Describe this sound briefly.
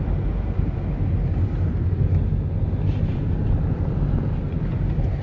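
Car driving, heard from inside the cabin: a loud low rumble of road and engine noise.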